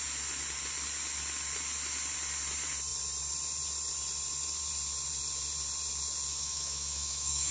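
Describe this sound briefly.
Small DC hobby motor driving a miniature water pump, running steadily with a hum and a high whine.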